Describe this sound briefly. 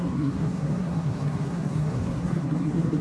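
Steady low hum of the stove and kitchen fan running, over dried shrimp and garlic frying in oil in a wok.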